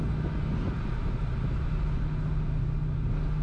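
Suzuki Vitara's engine and tyre noise heard inside the cabin while cruising on a paved road: a steady low engine drone over road rumble.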